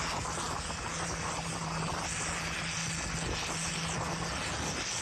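Large engine running hard at high revs, loud and steady with a constant drone that stops about four and a half seconds in.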